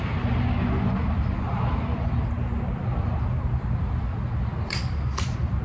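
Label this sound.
golf club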